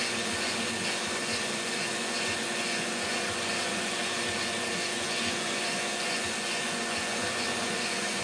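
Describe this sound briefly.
CNC milling machine running a cut: a steady whine from the spindle over a constant rushing hiss, unchanging throughout.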